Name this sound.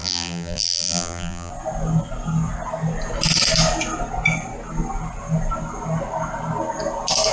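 torque wrench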